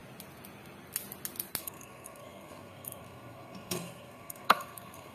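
Cooking oil being poured onto a heated dosa griddle, with scattered light clicks and crackles and one sharp click about four and a half seconds in.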